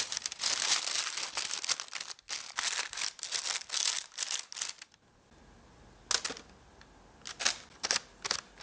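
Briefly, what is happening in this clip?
Kitchen handling noises: plastic crinkling and tearing, with many sharp clicks and light knocks.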